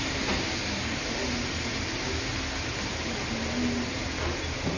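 Steady hibachi restaurant din: a low rumble and even hiss, with faint voices now and then.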